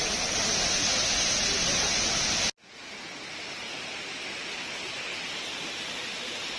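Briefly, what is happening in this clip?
Water from a burst supply pipeline gushing out in a loud, steady rush.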